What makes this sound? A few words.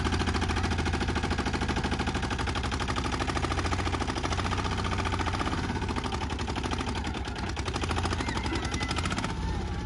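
tractor engine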